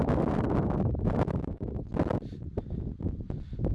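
Wind buffeting the camera microphone: a loud, uneven rumble with hiss that dips briefly about two seconds in.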